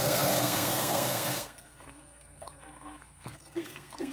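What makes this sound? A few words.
pouring water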